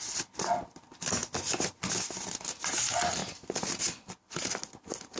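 Scissors snipping at the wrapping of a phone box, with crinkling and rustling as the packaging is handled: a run of short, irregular snips and rustles.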